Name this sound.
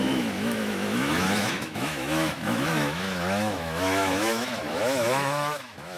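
dirt bike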